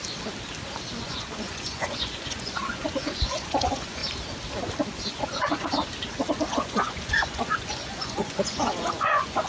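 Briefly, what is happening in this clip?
Chickens clucking softly: short, scattered calls.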